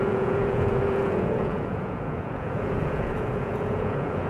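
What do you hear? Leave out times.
Car engine and road noise heard from inside a moving car.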